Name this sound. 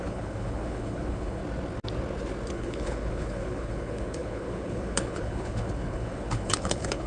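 laptop keyboard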